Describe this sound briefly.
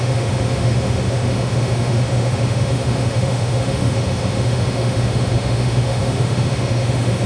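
TIG welding a front lower control arm joint: the arc and welder give a steady low buzz with an even hiss over it, unbroken throughout.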